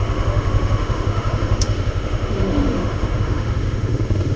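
Motorbike engine running steadily with a low, rapid putter.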